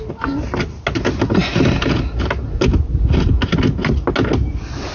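Irregular small clicks, taps and rattles of hands and a screwdriver working at the plastic dashboard trim around the glove box opening, starting about a second in.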